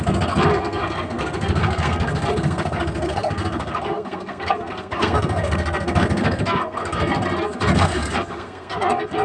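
An old vehicle's spark-ignition petrol engine, just fired up by a repaired starter motor, runs unevenly for about ten seconds and then dies near the end.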